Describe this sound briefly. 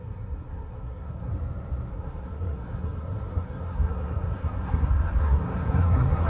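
Passenger train passing through a station at speed without stopping.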